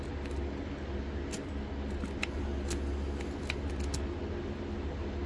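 Steel lock pick working the pins inside a large shutter padlock: a handful of small, sharp metallic clicks, bunched in the middle, over a steady low hum.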